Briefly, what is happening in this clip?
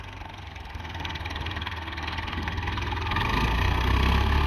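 Fiat 640 DT tractor's diesel engine working under load while pulling a reversible plough through the soil.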